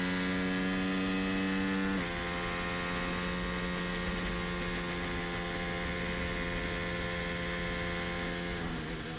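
Formula 1 car's turbocharged V6 engine holding steady low revs, a smooth, even hum rich in overtones that drops a little in pitch about one and a half seconds in.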